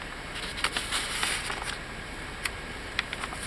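Paper rustling and a page turning as the thick tea-dyed pages of a handmade journal are handled, with a few light clicks and taps of paper and fingers.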